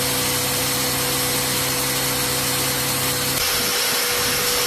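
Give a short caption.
Electric power tool running against a work surface: a steady motor hum under loud, rough abrasive noise.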